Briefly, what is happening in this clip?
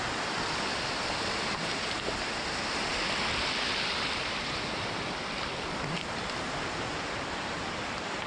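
Breaking surf and shallow foaming wash at the water's edge, a steady rush of waves.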